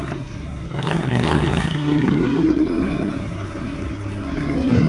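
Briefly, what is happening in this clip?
KTM 1290 Super Adventure R's V-twin engine pulling along a dirt trail, its pitch rising and falling over and over as the throttle is opened and rolled off.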